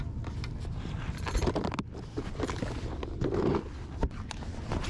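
Handling noise as a plastic tackle box of skirted bass jigs is picked through: irregular plastic clicks, rattles and knocks with rustling, and a sharp knock about four seconds in.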